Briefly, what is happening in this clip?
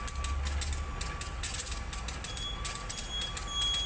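CC201 diesel-electric locomotive running with a low, steady rumble while shunting coaches.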